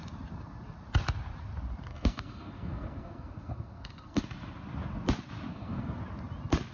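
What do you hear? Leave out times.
Aerial firework shells bursting close by: six sharp bangs at irregular intervals, with a continuous low rumble between them.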